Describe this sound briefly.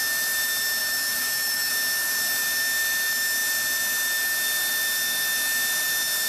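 General Electric F110 afterburning turbofan running steadily in an engine test cell: a strong, constant high-pitched whine over steady rushing air noise.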